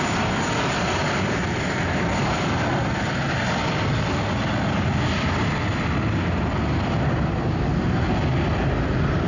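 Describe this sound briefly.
Airbus A320's IAE V2500 turbofans spooling up for the takeoff roll.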